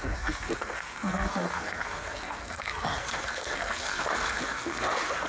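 Steady rush of a river flowing over shallow riffles, with a brief low rumble near the end.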